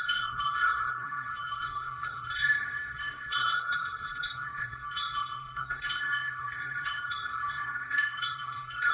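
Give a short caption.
Metal-tube wind chime ringing continuously as its clapper strikes the tubes again and again, several overlapping bell-like tones ringing on between strikes.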